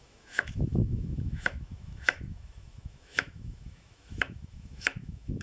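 Kitchen knife chopping raw potatoes on a bamboo cutting board: about six sharp knocks of the blade striking the board, roughly a second apart. Under them is a low rumbling noise that grows louder near the end.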